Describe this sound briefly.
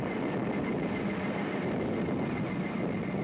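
A steady rumble with a high, fluttering whine from the departing NJ Transit electric train on the far track.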